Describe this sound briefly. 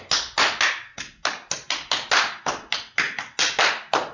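A person's hands striking in a quick, slightly uneven rhythm, as in body percussion.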